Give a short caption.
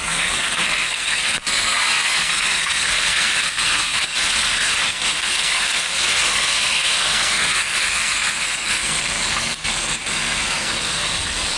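Whole fish deep-frying in hot oil in a stainless-steel wok.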